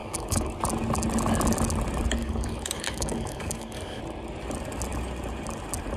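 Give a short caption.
Bicycle rolling over a rough concrete road, rattling and clicking as it goes, with a couple of louder knocks over bumps.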